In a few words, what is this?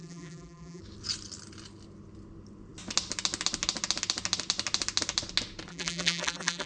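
spoon stirring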